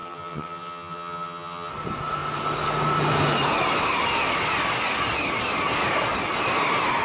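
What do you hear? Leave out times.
TGV Réseau high-speed electric trainset 4530 passing at speed.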